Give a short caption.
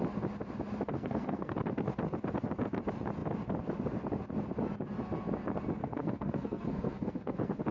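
Wind buffeting the microphone over the rush and wash of sea water along the hull and across the low side deck of a deep-laden cargo ship under way, with a steady low hum underneath.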